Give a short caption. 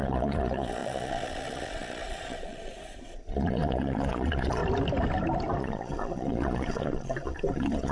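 Scuba diver breathing through a regulator underwater.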